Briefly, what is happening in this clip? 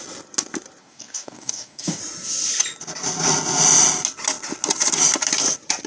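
Baby budgies' claws and beaks tapping on a plywood floor as they walk about and peck at greens.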